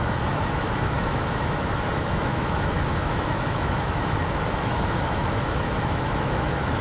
TV tower exhaust-air plant - the city, the country & me: exhaust-air plant
the city, the country & me: august 24, 2011
Berlin, Deutschland, 24 August 2011